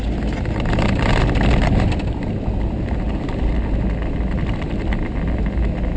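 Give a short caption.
Driving noise of an SUV on a dirt forest road, heard from inside the cab.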